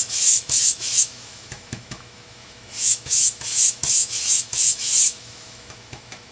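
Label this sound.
paintbrush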